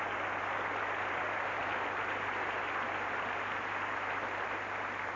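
Large theatre audience applauding, a dense steady clapping that begins to die down near the end.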